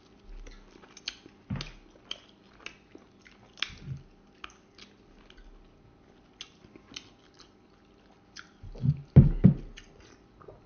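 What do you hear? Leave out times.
Close-miked chewing and biting of duck curry and rice-flour roti eaten by hand, with many short wet mouth clicks and smacks.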